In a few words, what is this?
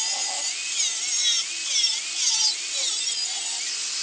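angle grinder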